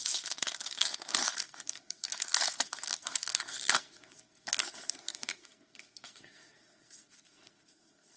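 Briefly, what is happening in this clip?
A trading-card pack wrapper is torn open and crinkled, with packaging handled alongside.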